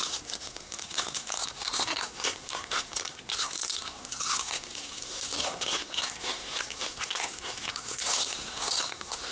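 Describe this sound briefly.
Close-miked eating sounds.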